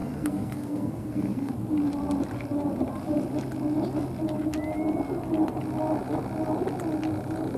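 Steady low engine drone with a wavering hum, faint scattered clicks over it, and a short high whistle about four and a half seconds in.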